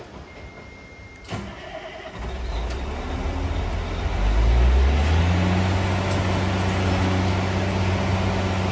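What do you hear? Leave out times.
Caterpillar 345C L excavator's diesel engine being started. After a short beep and a click.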